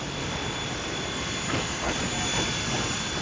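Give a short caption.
Steam locomotive letting off a steady hiss of steam.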